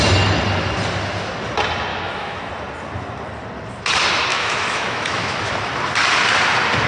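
Sharp knocks ringing in a large hard-walled rink, one right at the start and a smaller one about two seconds in, typical of a puck or sticks striking the boards. About four seconds in a wash of rink noise rises suddenly, and it steps up again near six seconds.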